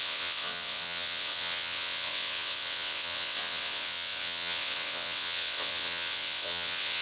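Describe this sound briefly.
Chopped onion sizzling steadily in butter in an enamelled pot, stirred with a spoon that now and then scrapes and taps the pot.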